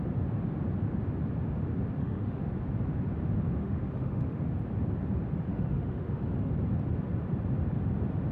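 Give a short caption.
Steady low rumbling noise of wind buffeting the microphone, with no distinct events.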